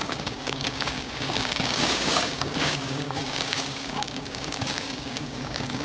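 Dry dead leaves and twigs crackling and rustling as a gloved hand rummages through a pile of garden waste, with Asian hornets buzzing faintly around the disturbed nest.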